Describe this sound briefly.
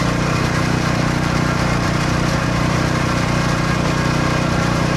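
An engine running steadily.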